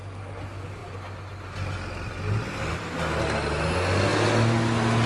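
Heavy diesel truck engine running, then revving up and growing louder about three seconds in as it drives under load over soft muddy ground.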